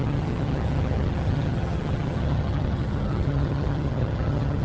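Steady wind and water noise aboard a catamaran under way on choppy water.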